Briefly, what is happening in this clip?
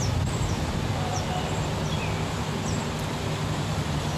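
Outdoor ambience: a small bird chirping in short high notes over and over, over a steady low rumble and hiss. Two sharp clicks come in the later part.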